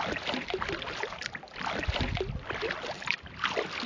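Canoe paddle working through lake water: irregular swishing and gurgling of the blade with splashes and drips.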